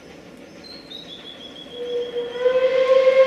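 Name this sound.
steam whistle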